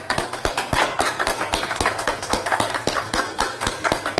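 Hand clapping: sharp, regular claps about four a second, with softer clapping between them.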